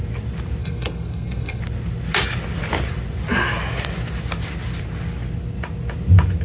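Plastic grommets and a tennis racket frame being handled while an awl works grommets into the frame's holes: scattered light clicks and taps, with one sharper click a little under 2.5 s in and a soft thump about two thirds through.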